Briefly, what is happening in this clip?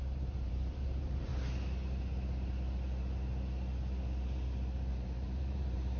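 Single-engine airplane's piston engine and propeller droning steadily in level flight, heard from inside the cockpit.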